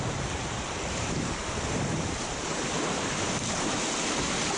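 Fast river current rushing around a kayak running a rapid: a steady, loud wash of water, with a low rumble of wind on the microphone.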